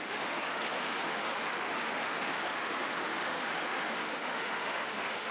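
Studio audience giving a performer entrance applause: steady clapping of many hands.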